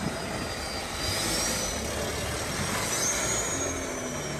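Nissan Patrol's engine running and revving in short swells as it works onto an obstacle, with a faint high whistle rising with the revs and a sharp knock about a quarter of a second in.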